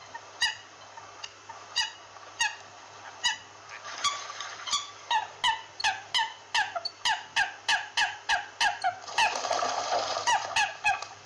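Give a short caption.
American coots calling.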